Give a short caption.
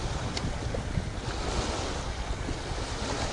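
Small waves breaking and washing over a pebble shoreline, with wind buffeting the microphone.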